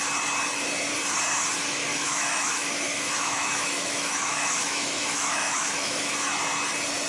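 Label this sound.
hair dryer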